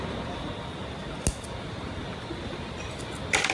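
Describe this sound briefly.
SEWSTAR CW-3205 cylinder-bed zigzag sewing machine stitching elastic tape onto mesh shoe lining in short runs.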